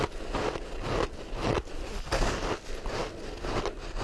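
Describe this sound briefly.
Frozen shaved ice being bitten and chewed: a continuous run of crisp, irregular crunches.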